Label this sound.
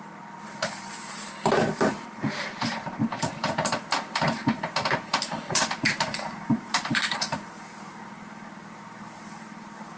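milk jug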